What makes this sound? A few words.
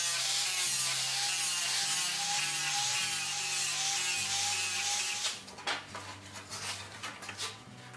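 angle grinder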